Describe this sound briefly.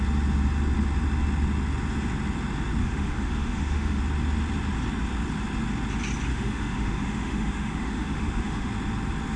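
Caterpillar backhoe loader's diesel engine running steadily close by while the boom and bucket are worked, the low engine rumble swelling and easing a little.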